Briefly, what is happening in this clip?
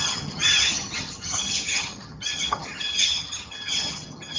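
Wild birds calling outdoors.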